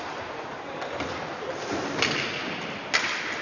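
Inline hockey play: two sharp knocks of stick and puck, about a second apart, ringing briefly in the hall, over a steady hiss of skate wheels rolling on the rink floor.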